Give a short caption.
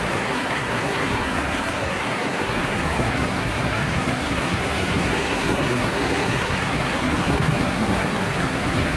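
Freight train's container wagons rolling past on the track above: a steady rumble of wheels on rails.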